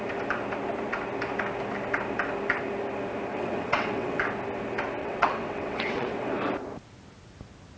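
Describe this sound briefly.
Rapid, irregular light clicks over a steady hum with a held low tone.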